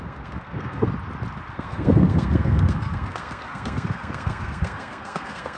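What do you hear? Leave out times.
A ridden horse's hooves thudding on grass as it runs across a field.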